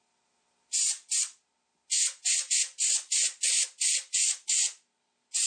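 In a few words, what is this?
air blow gun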